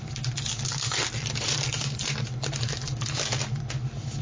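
Foil booster pack wrapper crinkling as it is handled and torn open, a run of dry crackles that is densest in the first two seconds.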